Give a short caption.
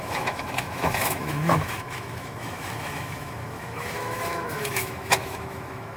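Eating in a car's cabin: the sandwich's paper wrapper crinkles and handling noises click, over a steady low hum.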